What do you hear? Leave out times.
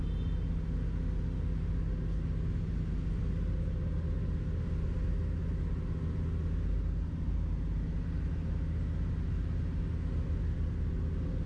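Engines idling steadily in stopped traffic: a Honda motorcycle at rest right beside an idling city bus, a constant low hum.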